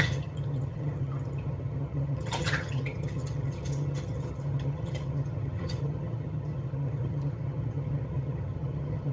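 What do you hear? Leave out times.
Sporadic clicks and knocks of a knife and stick on a sink counter while raw beef intestines are handled, over a steady low hum.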